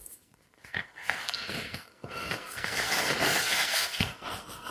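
Paper tissue rubbing and scrubbing across a leather sofa, an irregular dry rustle, as white leather filler is wiped off the surface. It starts about a second in and is loudest in the middle.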